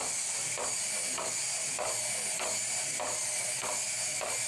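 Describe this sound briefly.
Small quadruped robot trotting on a tabletop.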